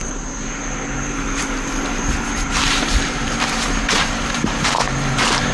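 Footsteps on a dry leaf-litter forest trail, a crunch about every half second, coming thicker from about two and a half seconds in. A steady high insect trill runs underneath.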